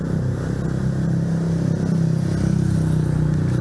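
Motorcycle engine running close by with a steady low note and a fine rapid pulse. It cuts off abruptly just before the end.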